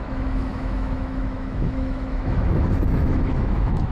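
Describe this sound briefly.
Scania OmniCity double-decker bus pulling away and driving off.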